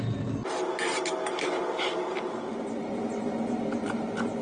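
Kitchen knife slicing garlic cloves on a plastic cutting board: irregular sharp taps of the blade against the board, over a steady faint hum.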